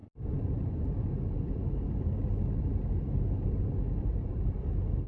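A car driving, heard from inside the cabin: a loud, steady low rumble of road and wind noise. It cuts in abruptly just after the start and cuts off abruptly just before the end.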